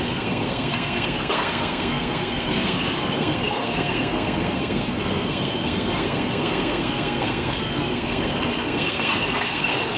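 Automatic screw spike production line running: steady machine noise with a thin high whine, broken by sharp metallic clanks every second or two.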